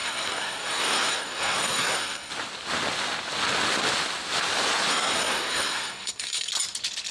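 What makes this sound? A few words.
tent fabric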